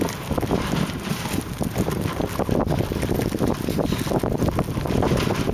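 Dog sled running over a snowy trail: the runners hiss and scrape on the snow while wind buffets the microphone, with many small knocks and rattles as the sled jolts.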